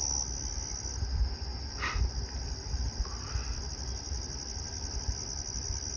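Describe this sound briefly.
Crickets trilling in one steady, high, continuous chorus.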